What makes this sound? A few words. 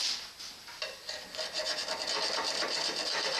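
metal file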